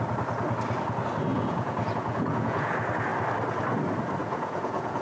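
Motorcycle engine idling faintly and steadily while it is checked for exhaust emissions.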